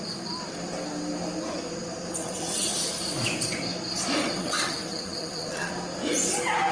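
Insects chirping in a fast, pulsing high trill that comes and goes, with a few brief noisy rustles. Near the end a short falling squeal starts.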